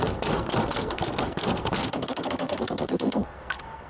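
Rapid, irregular run of clicks and clattering knocks for about three and a half seconds, which then stops abruptly, followed by a single sharp click near the end.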